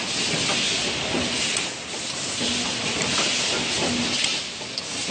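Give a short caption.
Hot-coiling spring machine and the plant around it running with steady, loud mechanical noise, a low hum and a thin high whine.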